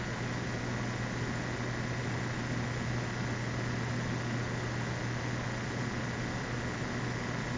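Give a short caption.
Steady hiss with a low hum and a faint high-pitched tone underneath, unchanging throughout; background noise with no distinct events.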